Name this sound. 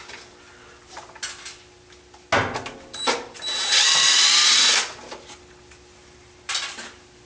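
impact driver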